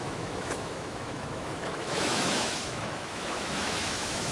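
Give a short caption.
Ocean surf breaking and splashing against shoreline rocks, coming in several surges.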